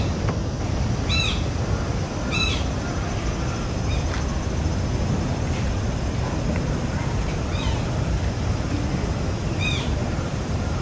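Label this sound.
bird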